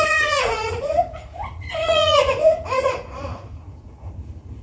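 A baby's high-pitched vocalising, somewhere between wailing and squealing: one long call at the start, another about two seconds in and a short one about three seconds in, then it goes quieter.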